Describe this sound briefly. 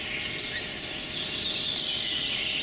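Many songbirds singing at once, a dense chorus of overlapping high chirps and trills from the forest edge, with a faint low rustle underneath.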